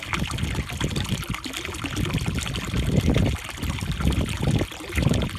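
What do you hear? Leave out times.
Water steadily trickling and splashing into a koi pond from an inflow, under a faint steady hum.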